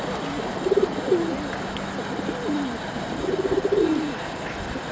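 Domestic pigeons cooing: several low, gliding coos, about a second in, again at two and a half seconds, and a longer one around four seconds.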